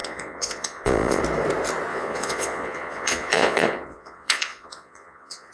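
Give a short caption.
Scattered small clicks and taps of a screwdriver and plastic parts as a ceiling fan regulator's plastic housing is pried open and its insides worked loose.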